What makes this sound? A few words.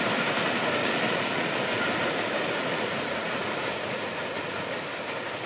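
freight train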